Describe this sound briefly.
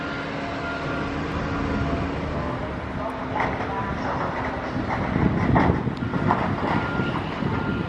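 A train running along the station tracks.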